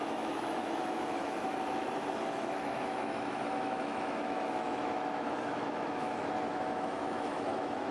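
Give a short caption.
Interior drone of a 2002 Orion V bus's Detroit Diesel Series 50 engine and Voith DIWA 864.3 automatic transmission under way.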